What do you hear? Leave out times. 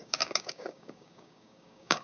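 Handling noise as the camera is fitted onto a tripod.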